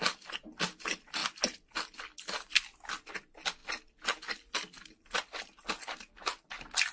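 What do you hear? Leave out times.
Close-miked chewing of spicy braised seafood and noodles: a dense run of wet smacking and crunchy bites.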